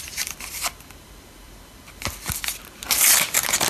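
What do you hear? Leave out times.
A paper sticker booster packet being torn open by hand, with crinkling and rustling of the wrapper.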